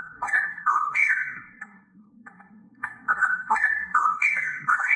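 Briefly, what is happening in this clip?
Straw-headed bulbul (cucak rowo) singing.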